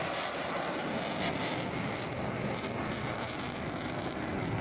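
Loud, steady jet noise from a Eurofighter Typhoon's twin turbofan engines as it flies past.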